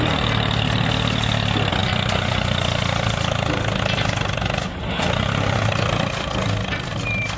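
Tractor engine running steadily with a low, even drone, dipping briefly about four and a half seconds in.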